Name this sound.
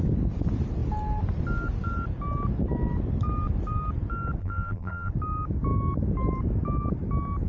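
variometer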